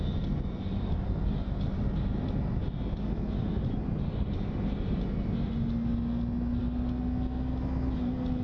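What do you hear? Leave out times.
Kawasaki Ninja 300's 296 cc parallel-twin engine pulling away and shifting up.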